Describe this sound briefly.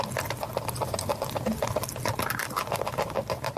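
Crunching and wet chewing of chalk chunks coated in grey clay paste, with many sharp crunches in quick succession mixed with squelching paste.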